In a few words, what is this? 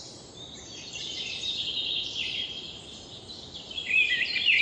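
songbird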